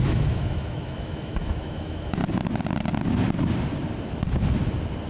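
Aerial fireworks shells bursting. A few sharp bangs come near the start, then a rapid cluster of crackling reports about two and a half seconds in, then two single bangs about a second apart near the end, each with a low rumbling echo.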